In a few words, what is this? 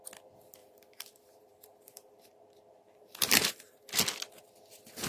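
rustling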